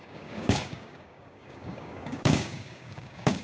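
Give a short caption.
Aerial firework shells bursting in a display.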